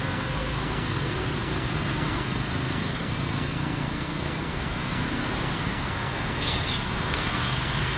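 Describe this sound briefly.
Steady traffic noise of motorbikes and cars passing along a busy city street.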